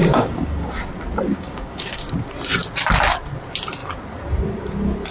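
Clear plastic bag crinkling around a remote control as it is handled, with scattered small crackles and one louder rustle about two and a half seconds in.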